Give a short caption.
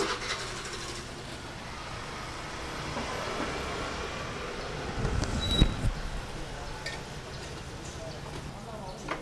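Busy market ambience: background voices over a steady low hum.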